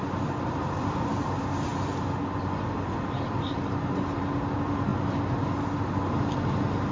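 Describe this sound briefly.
Steady road and engine noise of a car driving at speed, heard from inside its cabin.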